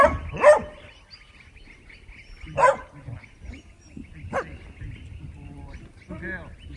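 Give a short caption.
A working kelpie barking in short bursts, sometimes single barks and sometimes three or four in quick succession, over a faint steady high-pitched hiss.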